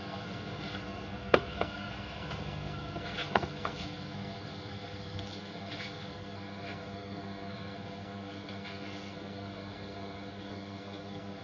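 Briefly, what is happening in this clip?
Hands working on a plastic copier cartridge unit: a few sharp plastic clicks and knocks.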